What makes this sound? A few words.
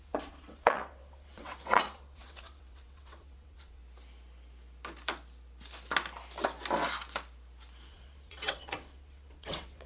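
file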